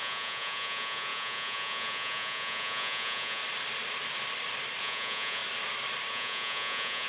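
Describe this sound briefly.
Jet engine of a drag-racing funny car running steadily, a loud, even turbine rush with a high whine held over it.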